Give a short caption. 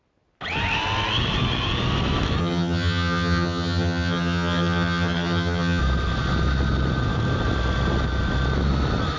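Quadcopter drone's electric motors and propellers whirring loudly as heard from its onboard camera.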